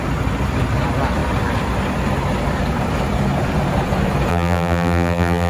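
Semi truck's diesel engine idling steadily, a low, even rumble.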